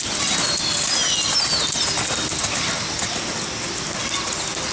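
Hoofbeats of a Westphalian/Thoroughbred gelding cantering on sand-and-gravel arena footing, an uneven run of soft thuds and sharp clicks that are busiest in the first two seconds and then fade.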